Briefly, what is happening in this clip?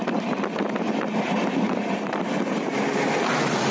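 Train running at speed, wheels clattering steadily over the rails with many sharp clicks.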